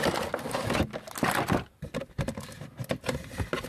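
Cardboard toy box and its clear plastic blister tray being handled and slid apart: scraping and crinkling with small knocks and clicks. The loudest scrape comes about one and a half seconds in, followed by a brief pause.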